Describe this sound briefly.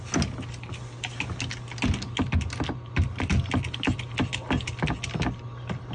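Irregular light metal clicks and taps as the head of a handheld hydraulic crimping tool is shifted and set around an adapter fitting on a drain-cleaning cable, over a low steady hum.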